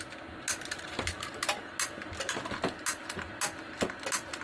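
Sharp, irregular clicks, roughly two a second, of small hard tools or parts being handled while the loose wire on a bilge pump is being reconnected.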